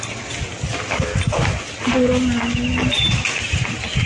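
Young goat tearing at and chewing a pile of fresh green fodder: a run of short, crisp crunching and rustling strokes from leaves and cut stalks. A brief, steady low call is heard about two seconds in.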